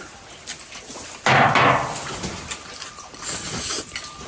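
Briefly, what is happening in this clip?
Two people eating rice: chopsticks clicking against porcelain rice bowls and serving plates.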